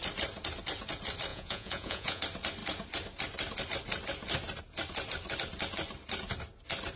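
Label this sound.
typewriter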